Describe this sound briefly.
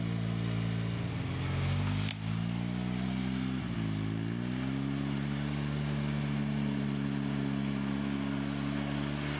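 ATV engine running at steady throttle, its pitch holding level.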